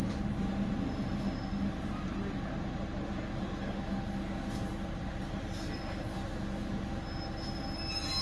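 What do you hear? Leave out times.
Isumi Railway Kiha 350 diesel railcar running with a steady hum and rumble.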